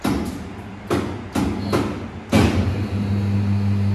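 Industrial stainless-steel boiling pan's basket mechanism: about six sharp knocks over the first two and a half seconds, the last the loudest. Then a steady electric motor hum begins as the perforated basket starts to tilt.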